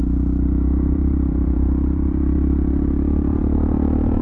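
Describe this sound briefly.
Suzuki DR-Z400SM's single-cylinder four-stroke engine running under way.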